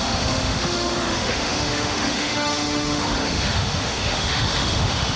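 Radio-controlled model BAE Hawk jet taxiing, its engine running steadily, with people talking in the background and wind rumbling on the microphone.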